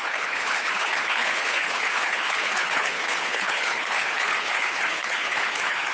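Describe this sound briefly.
Audience applauding, the clapping starting suddenly and holding dense and steady.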